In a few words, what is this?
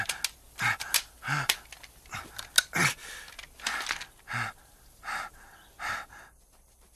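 breathing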